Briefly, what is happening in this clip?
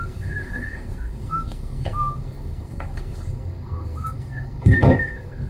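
Low background rumble with scattered short whistle-like chirps, each a brief note at a different pitch.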